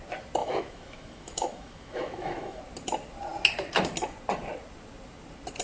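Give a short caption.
Computer mouse clicking: a dozen or so short, sharp clicks at irregular intervals, as menu items and dialog buttons are picked.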